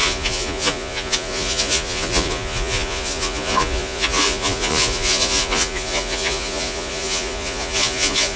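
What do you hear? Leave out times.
A paper tissue wiping and rustling over the metal mechanism of a record player, with irregular sharp clicks and taps as fingers knock against the metal plate and levers.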